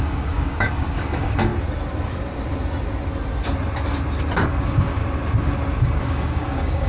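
Kitchenware being handled: a few sharp knocks, the loudest a little past halfway, over a steady low rumble.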